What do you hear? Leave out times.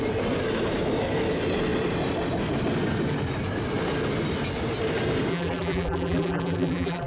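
Double-stack intermodal freight cars rolling past: a steady rumble of steel wheels on rail, with scattered clicks as wheels cross rail joints and a steady ringing tone from the wheels and rails.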